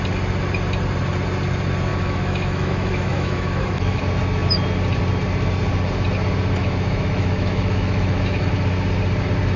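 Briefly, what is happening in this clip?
Case IH Magnum tractor's diesel engine running steadily under load, heard from inside the cab as it pulls a silage box beside a forage harvester.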